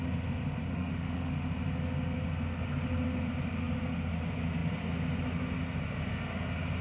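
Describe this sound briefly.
Hyundai long-reach excavator's diesel engine running steadily with a low hum while it works its boom and bucket.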